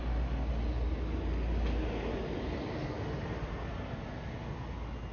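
Scania OmniCity double-decker bus's diesel engine pulling away and driving past, a heavy low rumble with tyre and road noise. Loudest in the first half, easing off as the bus moves away.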